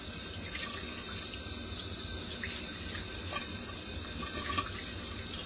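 Tap water running steadily from a faucet into a sink, splashing over a newborn's head as her hair is washed.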